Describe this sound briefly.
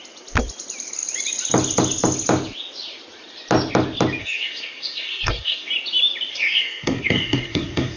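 Bursts of rapid knocking and a few single knocks as wooden sticks are set upright as posts in a sand base, with birds chirping throughout.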